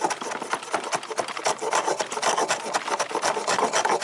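Metal bench hand plane shaving a wooden block in quick, repeated strokes, a continuous rasping scrape of the blade cutting wood. The block is being planed level and flush.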